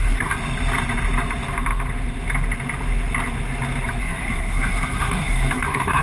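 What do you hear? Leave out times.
Wind rushing over the microphone of a camera mounted on a hang glider's wing in flight: a steady low rumble of buffeting air with irregular crackling.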